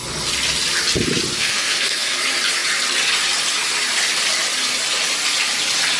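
Bathtub tap turned on, water pouring from the spout onto the bottom of an empty tub. It starts suddenly and then runs steadily, with one short low thump about a second in.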